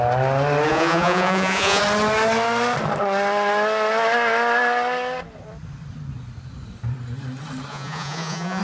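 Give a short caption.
Rally car engines at full throttle as the cars pass on a wet road.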